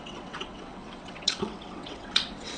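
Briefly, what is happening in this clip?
Close-miked eating sounds: two people biting and chewing soft steamed momos.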